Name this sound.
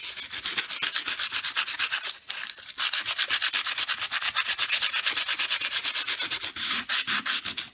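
sandpaper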